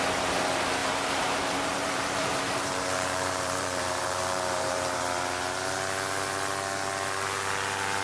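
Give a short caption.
Paramotor engine and propeller running steadily in flight, with wind rushing over the microphone.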